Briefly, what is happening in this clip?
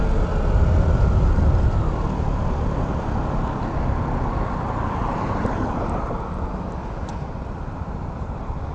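Honda Ruckus scooter's small engine running under way, with wind and road rumble.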